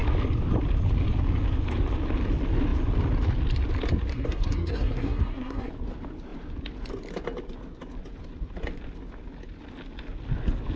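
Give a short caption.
Mountain bike rattling over a rough trail, with many short knocks from bumps and wind noise on the mounted camera's microphone.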